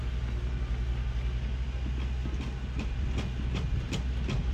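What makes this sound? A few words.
construction machinery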